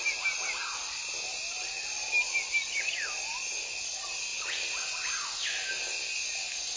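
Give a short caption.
Forest ambience: a steady, high insect drone.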